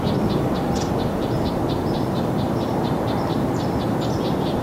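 Outdoor nature ambience: a steady run of short, high chirping animal calls, several a second, over a low steady background noise.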